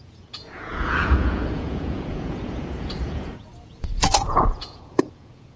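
A shot from an EDgun Leshiy 2 PCP air rifle with a Hades hollow-point pellet about four seconds in: sharp cracks and the loud smack of the pellet hitting a squirrel close together, then a single click about a second later. Before the shot, a rushing noise runs for a couple of seconds.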